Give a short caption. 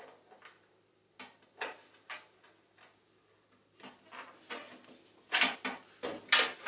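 Box wrench clinking and rattling against the nuts and metal frame of an outdoor gas heater as the nuts are tightened: irregular sharp clicks and short bursts of clatter, with pauses between.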